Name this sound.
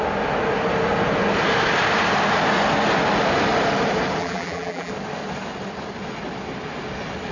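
train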